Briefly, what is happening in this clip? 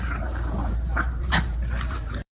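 French bulldog making short excited vocal sounds while it plays, mixed with scuffs and knocks, over a steady low hum.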